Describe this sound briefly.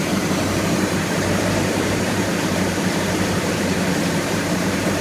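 1972 Chevrolet Chevelle's LS5 454 big-block V8 idling steadily.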